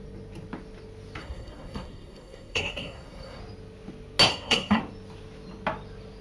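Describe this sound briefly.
Kitchen handling noise: scattered clicks and knocks of bottles, shakers and a metal roasting tray being handled on a counter.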